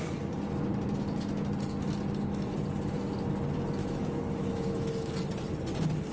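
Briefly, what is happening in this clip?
Nishitetsu city bus running at speed: engine and drivetrain with a steady whine over road noise.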